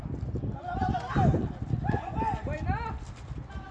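Players shouting calls to each other across an outdoor basketball court, heard from a distance over a low rumble of wind on the microphone.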